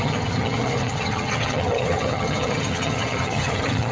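Water pouring steadily into a goldfish tank, over a steady low hum.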